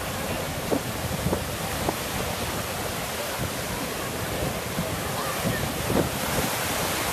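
Ocean surf breaking and washing through the shallows: a steady rushing noise, with wind buffeting the microphone.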